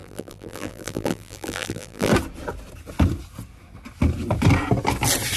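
Handling noise as a back-seat baby mirror is unpacked from its cardboard box: a few separate knocks and taps, with rustling near the end.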